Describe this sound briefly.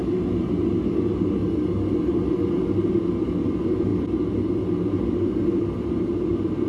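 Propane burner of a Devil Forge furnace running with a steady, low rushing sound.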